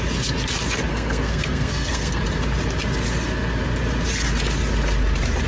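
2018 Mitsubishi Pajero Sport's 2.4-litre turbo-diesel idling, heard from inside the cabin as a steady low hum that swells slightly near the end. A few light clicks sound over it.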